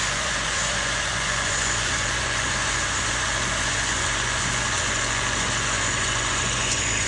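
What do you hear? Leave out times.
Farm tractor's engine running steadily while it pulls a small square baler that is baling hay, the baler's pickup and plunger working along with it.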